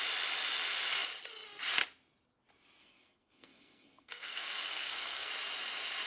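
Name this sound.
drill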